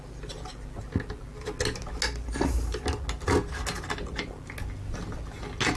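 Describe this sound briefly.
Irregular light clicks and knocks of a circuit board being worked loose and lifted out of the postal scale's metal chassis.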